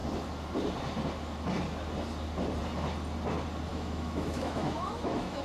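Taiwan Railways EMU700 electric multiple unit running, heard from inside the car: a steady low hum with irregular knocks of the wheels over the rails, and a brief rising tone about four and a half seconds in.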